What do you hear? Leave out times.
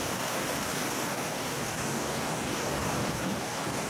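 Heavy downpour.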